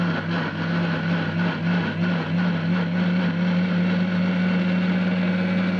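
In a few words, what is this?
blender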